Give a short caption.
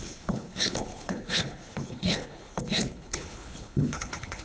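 Hand-tool strokes scraping and shaving a hardwood hammer handle held in a vise, taking wood off all round to fit the handle to the hammer head's eye.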